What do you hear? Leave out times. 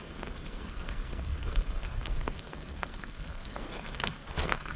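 Light rain pattering steadily.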